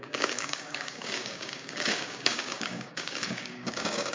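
Candy wrapper crinkling and crackling as hands work at the packet: a dense run of quick, irregular clicks.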